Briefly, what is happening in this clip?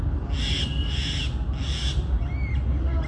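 Birds calling.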